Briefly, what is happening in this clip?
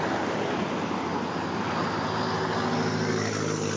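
Road traffic passing: vehicles go by one after another, their noise swelling and fading.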